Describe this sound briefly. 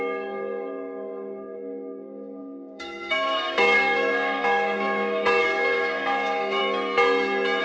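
A frame of six bronze church bells cast by Francesco De Poli in 1994 and tuned in a major sixth, swung and rung by hand in the Bolognese style.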